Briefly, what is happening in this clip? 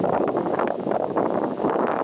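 Wind buffeting the camcorder's microphone.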